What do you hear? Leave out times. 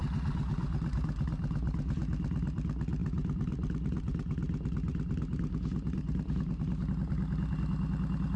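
Yamaha Bolt's air-cooled V-twin running through an aftermarket exhaust: a steady loping idle.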